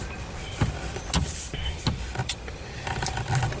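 A few light, scattered metal clicks of an Allen key turning the bolt that clamps a short-shifter mechanism to a gear stick, as it is done up tight; the clicks come closer together near the end.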